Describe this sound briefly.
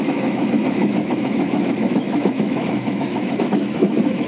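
Steady running noise of the Walahar Express passenger train at speed, heard from inside a coach: wheels rolling on the rails, with a few sharp ticks.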